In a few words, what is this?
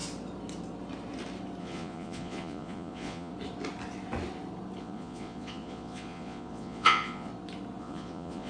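dishes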